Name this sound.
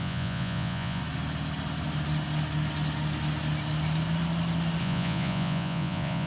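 tractor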